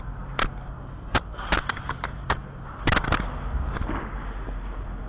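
A quick, irregular run of about ten sharp clacks and knocks over three seconds, the loudest pair about two and a half seconds in, over a steady low hum.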